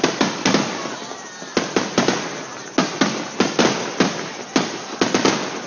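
Aerial firework shells bursting in quick succession: sharp bangs several a second, coming in volleys with brief lulls between them.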